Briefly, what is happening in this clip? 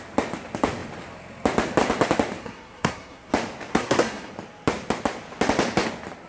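Fireworks going off in quick succession overhead.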